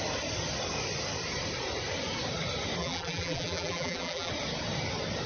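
Large waterfall in spate, muddy floodwater pouring over a broad rock ledge in several falls: a steady, unbroken rush of falling water.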